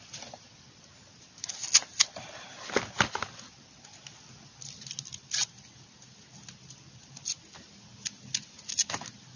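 A red onion being cut with a large knife and its papery skin peeled off by hand: scattered short crackles and snaps, the loudest around two and three seconds in.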